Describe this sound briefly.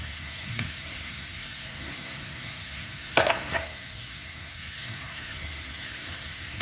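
Handling noise from a disassembled electric drill: scattered clicks and knocks of its plastic housing and metal gear and armature parts being moved on a workbench.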